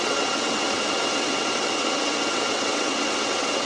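Dell PowerEdge R740 rack server's cooling fans running at a steady speed: an even rush of air with a thin, steady high whine on top.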